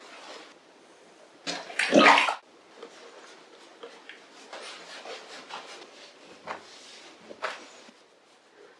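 Noises of bathing and towel-drying a wet cat: water sloshing and towel rustling, irregular and uneven, with one loud burst a little over a second in.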